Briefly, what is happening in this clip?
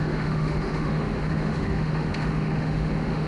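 Steady cabin noise inside an airliner taxiing after landing: the jet engines at idle and the cabin ventilation, with a low steady hum and a few faint clicks.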